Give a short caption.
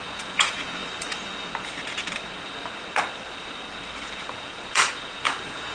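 A small sheet of paper being folded and creased by hand.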